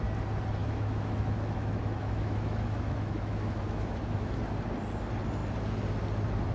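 A steady low mechanical hum under a continuous rushing noise, with no change in level.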